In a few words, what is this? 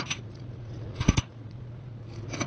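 hammer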